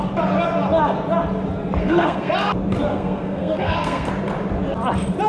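Voices shouting and calling around a boxing ring in a large echoing hall, with several sharp thuds of gloved punches landing.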